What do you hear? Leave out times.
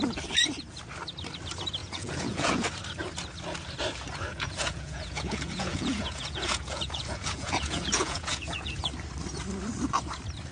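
A group of puppies eating together from one metal bowl: chewing and lapping, with low growling among them and a few short, sharp sounds.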